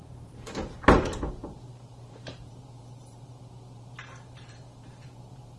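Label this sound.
door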